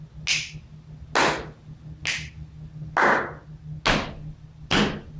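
Body-percussion hand claps and strokes in a steady beat, about one every second, seven in all; the second and fourth are thinner and brighter than the rest.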